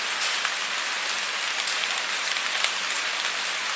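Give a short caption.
Steady rain falling on a surface: an even hiss with many small drop ticks scattered through it, and no thunder.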